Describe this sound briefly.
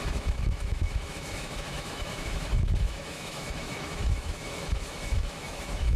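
Jet airliner engines at takeoff thrust as the plane climbs away: a steady, distant rush with a faint high whistle. Gusty wind buffets the microphone on and off, the loudest sound throughout.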